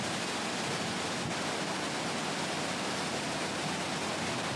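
A steady, even hiss of water from a flooded street, with no distinct events standing out.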